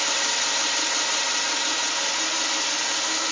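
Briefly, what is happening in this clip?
Belt grinder running with a pattern-welded bowie knife blade held against the moving abrasive belt to work its edge: a steady grinding hiss over the machine's hum.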